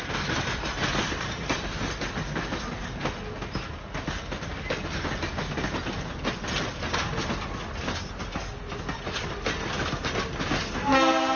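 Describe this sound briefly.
Passenger coaches rolling past close by: a steady rumble with the clatter of wheels over rail joints.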